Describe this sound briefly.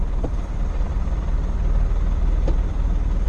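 Mazda T4000 tipper truck's engine running steadily, a low rumble heard from inside the cab.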